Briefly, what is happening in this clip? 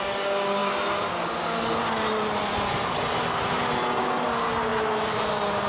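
Several two-stroke racing kart engines running together at high revs. Their overlapping notes rise and fall as the pack goes through the corner.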